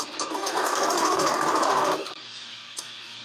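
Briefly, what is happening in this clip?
Janome electric sewing machine stitching through doubled fabric and batting in two runs.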